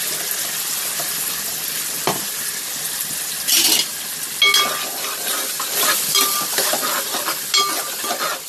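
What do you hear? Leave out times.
Ground tomato hitting hot oil in a pan of fried small onions and sizzling steadily.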